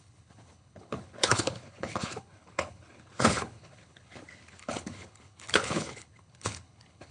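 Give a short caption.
Plastic wrapping and trading-card pack wrappers being torn open and crinkled in irregular short rips.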